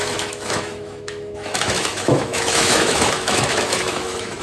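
Packing paper rustling and crinkling in bursts as a ceramic saucer is unwrapped by hand, with one sharp knock about two seconds in.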